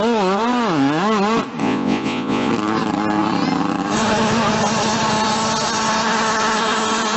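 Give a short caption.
Small engine of a tiny speed boat revving hard: its pitch swings up and down a few times.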